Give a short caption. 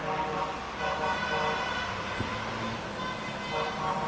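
A convoy of tow trucks driving past, the drivers sounding their horns: several long blasts over the low running of the truck engines and the swelling noise of passing vehicles.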